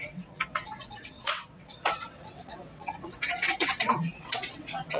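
Backgammon checkers clicking against the board and against each other as pieces are picked up and set down. One sharp click comes about one and a half seconds in, and a quick run of clicks about three and a half seconds in.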